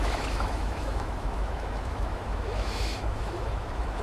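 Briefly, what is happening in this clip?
Shallow river running over a stony riffle.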